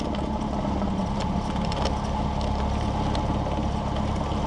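Cessna 172's piston engine and propeller running steadily at low taxi power.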